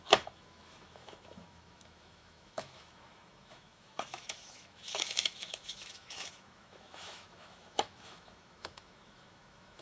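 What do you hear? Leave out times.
Handling noise of a smartphone and its cardboard packaging: scattered sharp clicks and taps of the phone and box parts being picked up and set down.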